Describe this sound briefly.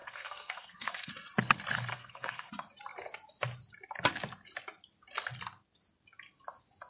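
Lumps of dry red dirt crumbled by hand, the powder pouring and sprinkling into a pot of water in irregular bursts with short pauses between them.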